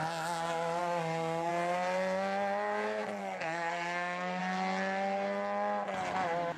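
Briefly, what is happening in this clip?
Race car engine under hard acceleration.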